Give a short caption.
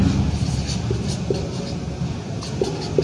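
Marker pen writing on a whiteboard: a continuous run of short strokes with faint squeaks, and a few louder taps of the pen on the board.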